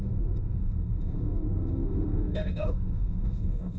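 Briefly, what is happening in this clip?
Steady low rumble of road and engine noise inside a moving car's cabin.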